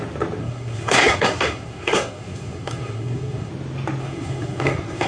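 Plastic clicks and knocks from a metal detector's control box being handled and fitted onto its shaft: one sharp click about a second in, then a few lighter ones, over a faint steady hum.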